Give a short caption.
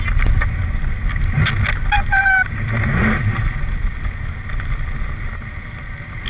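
Car driving along snow-packed streets, picked up by a camera mounted outside on the hood: a continuous rumble of engine, tyres and wind that swells and fades.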